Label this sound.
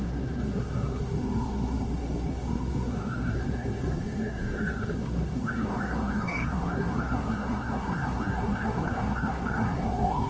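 siren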